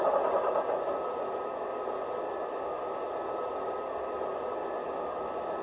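Massoth eMotion XLS sound decoder in an LGB model of an RhB Ge 6/6 I Crocodile electric locomotive, playing the prototype's recorded sound through the model's small loudspeaker while it stands still. A rhythmic mechanical chatter fades away within the first second, leaving a steady rushing noise.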